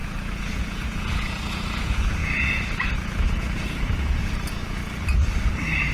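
Canoe under way on the river, its motor running steadily with a constant low drone, mixed with wind and water rushing past.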